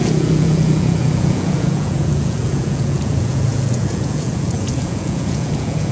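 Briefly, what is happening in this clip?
A low engine drone, like a passing motor vehicle, over steady outdoor background noise.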